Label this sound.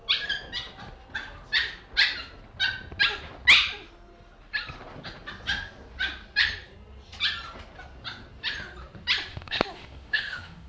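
dog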